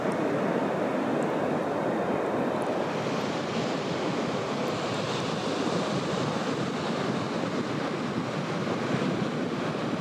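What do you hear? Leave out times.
Ocean surf breaking on a beach: a steady rush of waves and whitewater.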